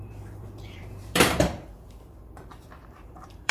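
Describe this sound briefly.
Pressure cooker being opened: clicks and clatters of its plastic handle and steel lid as it is unlocked and lifted off.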